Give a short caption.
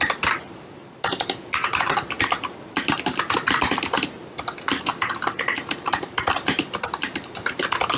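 Typing on a computer keyboard: fast runs of key clicks in bursts, with short pauses between them.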